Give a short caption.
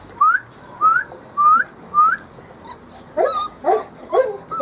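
Cretan hound puppies whining and yipping as they tug at a hare skin.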